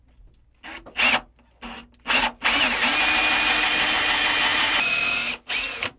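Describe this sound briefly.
Power drill running in several long bursts, its motor whining steadily as a twist bit bores through a board.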